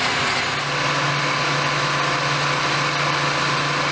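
Heavy equipment engine running steadily, a constant mechanical hum under a wash of noise, with a low drone that comes in just under a second in.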